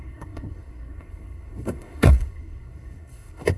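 Interior trim of a 2017 BMW 740i being worked by hand: a couple of light clicks, then the glovebox lid shut with a single solid thump about halfway through. Near the end, two quick clicks as the centre-console armrest lid's latch is released.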